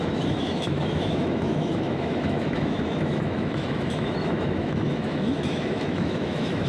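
New York City subway train on the G line running between stations, heard from inside the car: a steady loud rumble of wheels on rails with occasional faint clicks from the track and a thin steady high whine.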